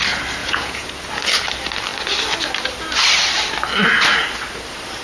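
Cardboard phone packaging being pulled apart by hand as the box slides out of its outer packing: rustling and scraping in several short bursts, the longest about three seconds in, with small clicks of handling.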